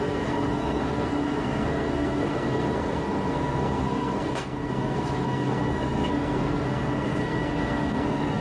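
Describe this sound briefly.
Interior ride noise of a 1994 TMC RTS bus cruising at a steady speed: the Detroit Diesel Series 50 engine drones, with a steady high whine from the Allison transmission and driveline.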